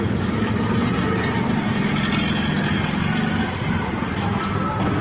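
Street traffic: motorcycle engines running past on a dusty road, with a low engine hum strongest in the middle and a short knock about five seconds in.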